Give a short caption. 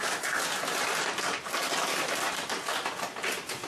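Plastic bag of almond meal crinkling and rustling as it is handled and measured out with a cup.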